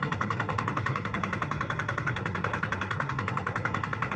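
A small boat's engine running steadily at an even speed, with a fast, regular beat.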